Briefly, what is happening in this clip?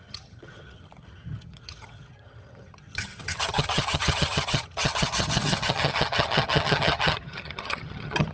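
Airsoft rifle firing long full-auto bursts of rapid clicks.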